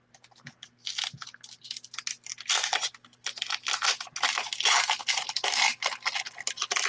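Trading card pack wrapper crinkling and being torn open, with cards sliding against each other as they are handled: a run of irregular crackles, sparse at first and nearly continuous from about two and a half seconds in.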